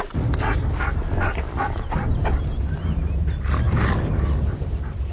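A pack of Iberian wolves squabbling: a rapid run of short yelps and whines, some bending in pitch, over a steady low rumble.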